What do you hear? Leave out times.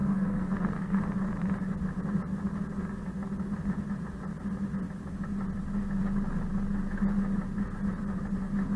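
ČD class 742 diesel-electric locomotive's six-cylinder ČKD diesel engine running steadily, heard close from outside the hood as the locomotive rolls along, a constant drone with a strong low hum.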